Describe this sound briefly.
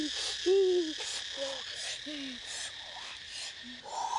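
A bird giving short hooting calls, about eight in irregular succession, each rising and falling in pitch, over a steady high insect drone.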